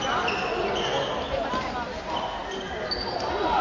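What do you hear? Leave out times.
Basketball being played on a hardwood gym floor: the ball bouncing and sneakers giving several short, high squeaks, over a steady background of spectators' voices.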